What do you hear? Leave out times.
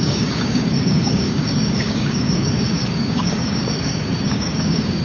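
Steady high-pitched insect chorus over an even low background rumble, with a few faint ticks.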